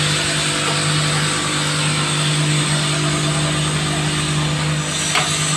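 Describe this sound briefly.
A machine's steady hum over a rushing noise.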